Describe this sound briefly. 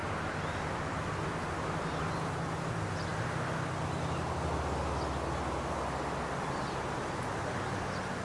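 Steady outdoor city ambience: a low hum of distant traffic with a few faint bird chirps.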